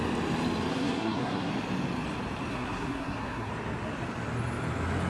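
City bus passing close by and pulling away, its engine running over general street traffic noise.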